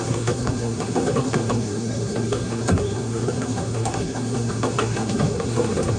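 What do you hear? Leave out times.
Treadle spinning wheel running: a steady whir from the spinning flyer and bobbin.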